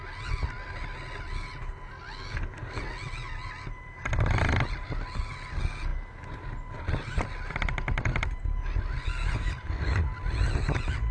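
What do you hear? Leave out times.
Axial SCX24 micro RC crawler heard from its onboard camera as it climbs wooden planks: small electric motor and gear whine with clattering and scrabbling from the drivetrain and tyres on wood. The clatter comes in uneven bursts.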